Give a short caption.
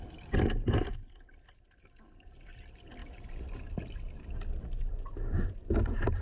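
Underwater water noise against a camera on a speargun as a freediver swims up toward the surface: gurgling and rushing water in irregular swishing surges.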